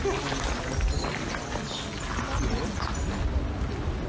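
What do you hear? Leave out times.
Outdoor ambience with indistinct voices in the background and irregular low thuds and short clicks.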